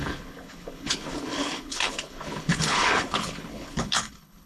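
Footsteps and scuffing on a gritty, littered floor in a narrow brick tunnel, with two sharp knocks about two and four seconds in.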